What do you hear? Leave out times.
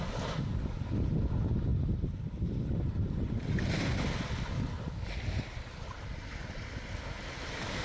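Small waves breaking and washing up onto a sandy beach.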